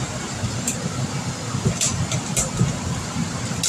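Uneven low rumble of a phone being handled while it is carried, with a few light sharp clicks: one about two seconds in, another a little later, and two close together near the end.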